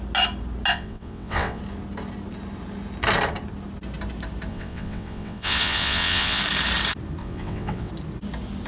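A butter knife clinking against a nonstick frying pan several times. Then butter sizzling in the hot pan as bagel halves toast, with a louder stretch of sizzling for about a second and a half just past the middle.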